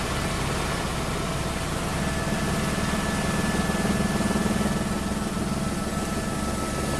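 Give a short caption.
Helicopter's engine and rotors running steadily in flight, heard from inside the cabin.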